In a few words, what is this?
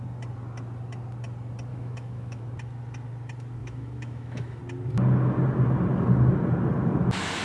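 car turn signal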